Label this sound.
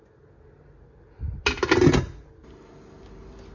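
kitchenware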